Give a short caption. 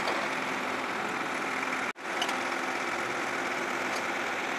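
Tow truck engine idling steadily while its tilted flatbed is being loaded, with a few light clinks, broken by three brief dropouts.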